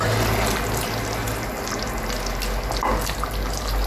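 Wooden spatula stirring thick chicken curry in a nonstick pot, scraping through the sauce, with one sharper clack about three seconds in. A steady low hum runs underneath.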